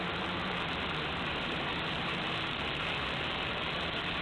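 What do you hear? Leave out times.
Several race ATV engines revving on the starting line.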